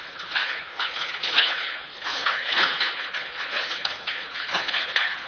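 Stiga Play Off table hockey game in play: control rods sliding and twisting in the plastic table and the figures striking the puck, making quick, irregular clicks, knocks and rattles.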